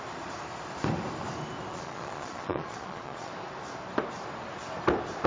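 Aerial fireworks shells bursting, about six sharp bangs at uneven intervals, the loudest a little over four and a half seconds in, over a steady background hiss.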